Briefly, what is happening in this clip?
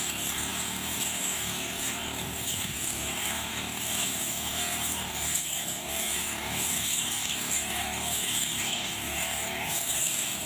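Brush cutter's small engine running steadily while mowing tall grass, its pitch wavering slightly up and down as the blade swings through the grass.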